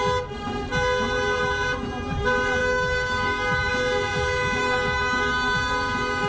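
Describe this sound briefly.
Several car horns sounding together almost without pause, held for long stretches with short breaks, over engine and road noise: the celebratory honking of a slow-moving wedding convoy.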